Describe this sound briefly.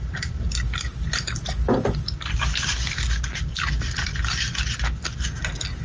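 Gum chewing close to the microphone, quiet: a steady run of small wet clicks and smacks.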